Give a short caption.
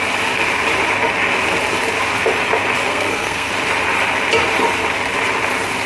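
Mutton frying in oil in a pressure cooker.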